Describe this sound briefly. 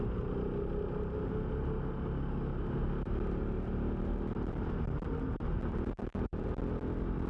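Motorcycle engine running at cruising speed, its note slowly rising and falling with speed, under heavy wind rumble on the microphone.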